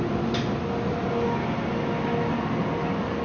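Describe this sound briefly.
Busan Metro Line 2 subway car running, heard from inside the carriage: wheels rumbling on the track with a faint steady whine and a few sharp clicks.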